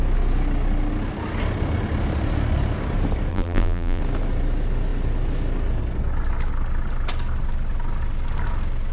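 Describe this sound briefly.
Four-wheel-drive ute driving slowly along a bush track: a steady low rumble of engine and tyres rolling over leaf litter, with a few sharp cracks of sticks under the wheels.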